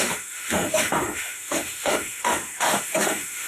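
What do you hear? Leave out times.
A spatula scraping and knocking against a wok as chicken and holy basil are stir-fried, with irregular clinks over a steady sizzle.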